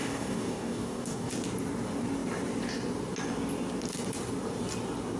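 A scatter of faint clicks and ticks from hands working the cable in and out of a BMW E36 ASC throttle actuator's plastic housing, starting about a second in, over a steady low hum.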